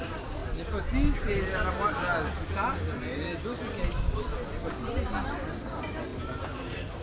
On the weekly village market. The sound of visitors passing by, plastic shopping bags and different market stalls.
international village scapes and topographic field recordings